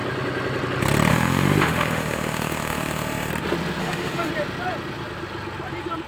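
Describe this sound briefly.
Mahindra 275 DI tractor's three-cylinder diesel engine labouring in deep mud, revved hard in four bursts with quieter running in between.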